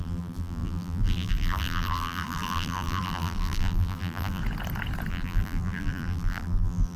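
Cowboy coffee poured from a metal camp pot into a wooden cup: a faint trickle that starts about a second in and stops shortly before the end.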